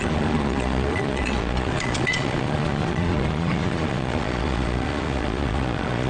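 A few light metallic clinks about one and a half seconds in as a steel pipe fit-up clamp is handled and positioned on the pipe, over a steady low background hum.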